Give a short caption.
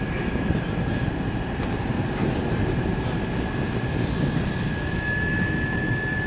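Steady rumble of vehicle engines, with a thin, steady high whine over it.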